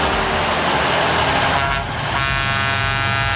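Truck engine running with a steady low rumble, and a truck air horn sounding about two seconds in: a brief toot, then a longer blast of about two seconds.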